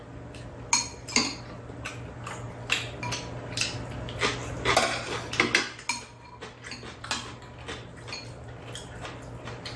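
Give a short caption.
Metal spoons and chopsticks clinking and scraping against bowls and a pan while people eat, as many irregular sharp clicks, over a low steady hum.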